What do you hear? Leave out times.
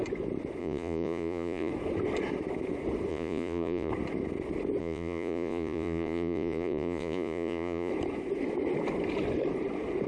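Whitewater rapids rushing and splashing around a kayak as it is paddled downriver. The steady rushing noise dips out briefly a few times.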